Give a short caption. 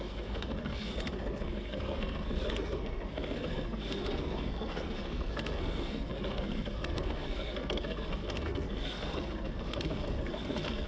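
Kayak on the sea: a steady low rumble and water noise, broken by frequent, irregular small clicks and knocks.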